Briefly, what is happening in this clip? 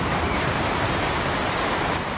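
A utensil stirring a cheesy cauliflower mixture in a bowl.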